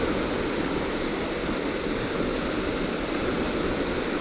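Steady rushing of a river flowing close by.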